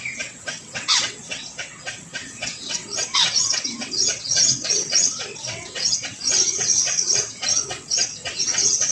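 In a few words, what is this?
bird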